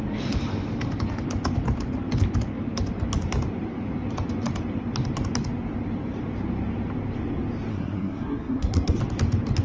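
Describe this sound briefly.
Computer keyboard being typed on in scattered short runs of keystrokes with pauses between, while a password is entered.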